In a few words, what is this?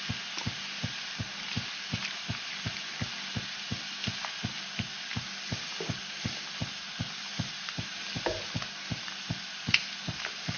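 cooking pot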